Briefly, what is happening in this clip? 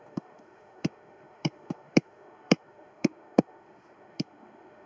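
Stylus tip tapping and clicking against a tablet screen while handwriting, a string of sharp irregular clicks over a faint steady hiss.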